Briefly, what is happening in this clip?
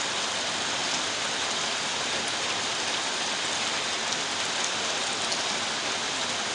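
Heavy rain falling steadily.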